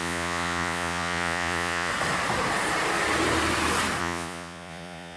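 A car passing on the street, its tyre and engine noise building to a peak about three and a half seconds in and then fading away.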